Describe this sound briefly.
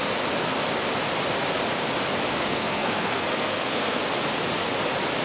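Tall waterfall, about 35 metres, pouring into its plunge pool: a loud, steady rush of water.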